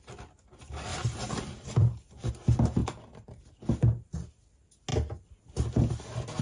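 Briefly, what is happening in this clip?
Cardboard headset packaging being handled: a grey cardboard sleeve is slid off a box, with scraping and rubbing of cardboard and several knocks and thumps of the box against the desk.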